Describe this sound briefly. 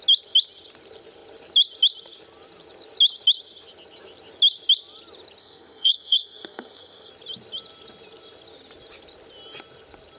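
Rain quail calling.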